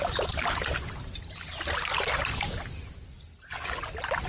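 Shallow water splashing and sloshing as a man wades and moves a hand scoop net through it, in three short bursts of about a second each with quiet gaps between.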